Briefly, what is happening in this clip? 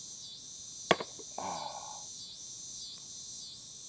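Steady, pulsing chorus of cicadas.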